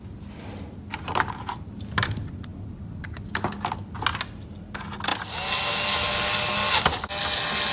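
Small plastic clicks of parts being handled, then a cordless electric screwdriver whirring in two runs while driving a Phillips screw into a plastic RC boat hull, the second run full of rapid clicking as the bit cams out of the screw head.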